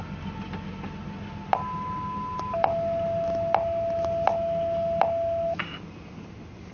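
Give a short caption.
Emergency-services scanner radio sounding a two-tone dispatch page.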